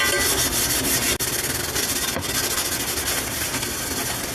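Brillo steel-wool soap pad scrubbing rust off the inside of a cast iron skillet, a steady rasping scrub through soapy water. A single sharp knock comes about two and a half seconds in.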